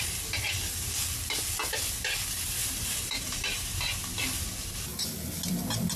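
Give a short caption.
Garlic, onion and ginger sizzling in hot oil in a wok while a spatula stirs and scrapes them, with frequent sharp clicks throughout.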